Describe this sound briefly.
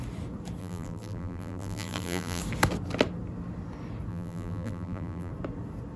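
Pages of a ring-bound paper journal being flipped and handled.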